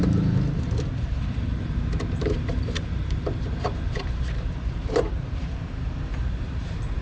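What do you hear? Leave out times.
A steady low rumble, with scattered light clicks and taps of a screwdriver and wires being handled in an air conditioner's electrical compartment.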